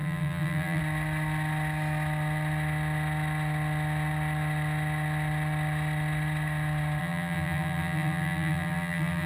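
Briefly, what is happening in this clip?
O.S. 55 AX two-stroke glow engine on a model aerobatic biplane running at high throttle, heard from onboard.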